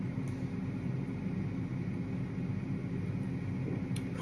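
Steady low hum of a kitchen appliance fan running. Near the end, a click and a short loud rush of breath as the drinker comes off a chugged can of cider.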